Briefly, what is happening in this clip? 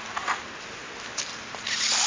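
Radio-controlled pickup truck with a snow plow blade.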